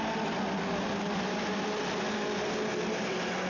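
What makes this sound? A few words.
race car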